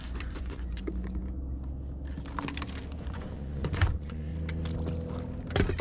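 A boat motor running with a steady low hum and a few shifting tones, with scattered clicks and knocks of gear being handled on the deck.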